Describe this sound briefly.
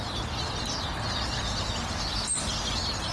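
Grey squirrel alarm calls.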